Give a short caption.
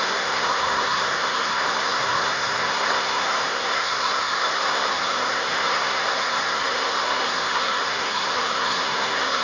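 Two electric twin-head car polishers running, their foam pads working the paint of a car's hood: a steady, unbroken whir with faint steady tones in it.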